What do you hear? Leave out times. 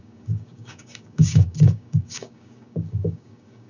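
Pencil and eraser working on drawing paper.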